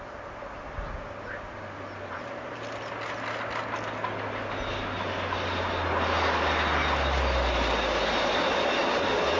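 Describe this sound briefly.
Noise of a passing vehicle that builds steadily to a peak, with a low tone that drops in pitch as it passes.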